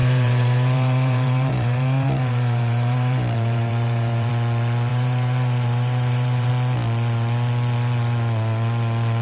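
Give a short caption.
Two-stroke chainsaw running at speed as it cuts into the base of a standing teak trunk.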